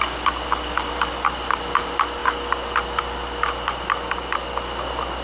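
A small maple stick stirring coffee grounds into hot water in a metal water bottle, tapping lightly against the inside of the bottle about four times a second. The ticking stops shortly before the end.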